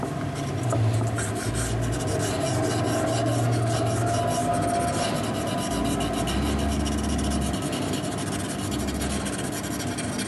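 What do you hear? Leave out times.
Green wax crayon scribbling on paper in quick, faint, scratchy strokes.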